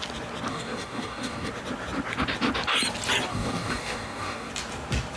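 Several dogs panting a lot after coming in from outside, a soft, rapid breathing. A louder sudden sound stands out about halfway through.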